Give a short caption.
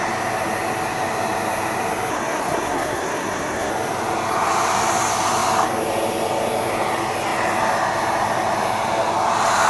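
Vacuum cleaner running with a steady motor whine and rush of air as its brush nozzle is drawn through a cat's fur, the airflow shifting as the nozzle moves.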